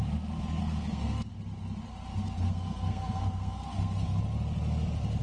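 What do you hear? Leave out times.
Nissan Skyline R32's turbocharged RB20DET twin-cam straight-six idling steadily, with small swells in level.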